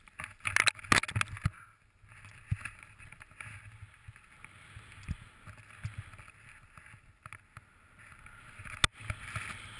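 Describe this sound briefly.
Snowboard riding through deep powder snow: a hissing swoosh that swells and fades with each turn, over a low rumble, with several sharp knocks along the way.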